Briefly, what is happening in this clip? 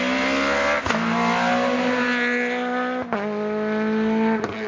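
Rally cars, Renault Clios among them, passing one after another on a tarmac stage. The engines rev hard through the gears, the note stepping at each gear change, falling as they slow and climbing again as they accelerate away.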